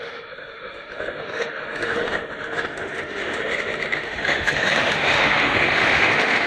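Battery-powered toy train whirring and rattling along plastic track: the small motor and wheels grow steadily louder as it approaches and are loudest near the end as it runs close past.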